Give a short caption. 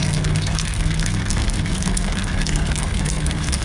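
Steady rain falling, a dense fine crackle of drops hitting the wet brick and leaves.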